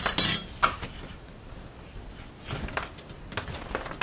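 Rustling, scraping and clicking as a lacing needle and twine are worked through underneath a bundle of wires. The sounds come in short bursts, busiest in the first second and again around three and four seconds in.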